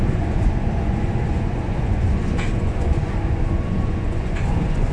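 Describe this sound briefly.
Onboard ride in a 2009 Mercedes-Benz O530 Citaro Facelift city bus: the diesel engine and drivetrain running with a steady hum over road rumble.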